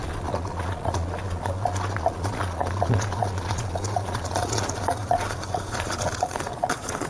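Footsteps on a gravel dirt trail: irregular light scuffs and ticks, a few a second, over a faint low hum that weakens near the end.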